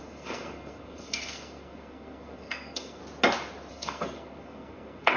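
Glasses and kitchen bowls clinking and knocking as they are picked up and moved around on a counter: about six short clatters, the loudest about halfway through and near the end.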